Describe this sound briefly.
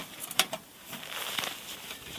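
Metal stovepipe sections being handled and fitted onto a small wood stove.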